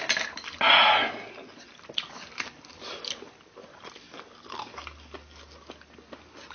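Close-miked eating sounds of spicy instant noodles: a loud slurp about half a second in, then wet chewing and smacking clicks.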